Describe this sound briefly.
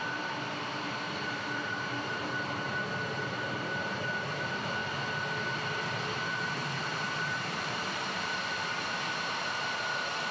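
An F-22 Raptor's twin Pratt & Whitney F119 turbofan engines running at taxi power, a steady high whine over a rushing hiss.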